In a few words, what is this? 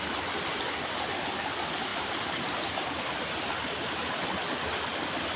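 stream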